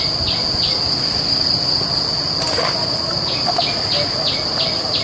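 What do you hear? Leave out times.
Insects droning on one steady high note.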